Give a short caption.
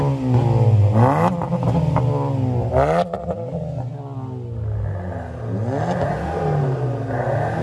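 Three cars with loud aftermarket exhausts revved together: a straight-piped Hyundai i20, a straight-piped diesel Ford Figo and a Honda City i-VTEC with a valvetronic exhaust. Their engine notes rise and fall over one another again and again.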